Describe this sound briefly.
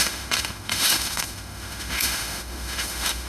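Hand pruning shears snipping through pomelo twigs.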